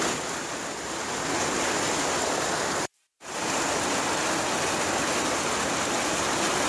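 Floodwater rushing over a river bridge, a dense, even noise of churning water. It cuts out for a moment about three seconds in, then carries on the same.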